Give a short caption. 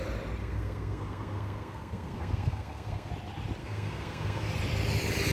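Steady outdoor traffic rumble.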